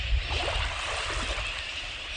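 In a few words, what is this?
seabirds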